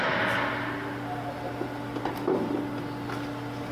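Reepack ReeTray 30 semi-automatic tray sealer at the end of its sealing cycle: a sharp clack as the sealing head releases, then a hiss of air fading away over about a second. A steady hum runs underneath, and a single knock comes about two and a half seconds in as the tray drawer is handled.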